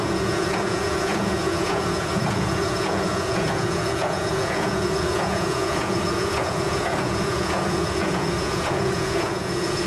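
Liberty Ship engine room with its reciprocating steam machinery, the triple-expansion steam engine, running steadily under way: a loud, continuous mechanical din with regular clanks about twice a second and a thin steady high whine.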